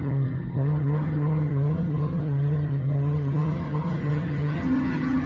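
Snowmobile engine running under throttle while riding through deep powder, its pitch wavering gently up and down with the throttle.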